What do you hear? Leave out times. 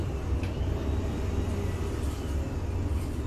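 Steady low mechanical rumble of a container crane at work, with a couple of faint short squeals.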